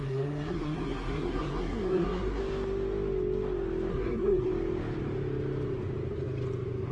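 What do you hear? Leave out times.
Side-by-side UTV engine running and revving, its pitch rising and falling again and again.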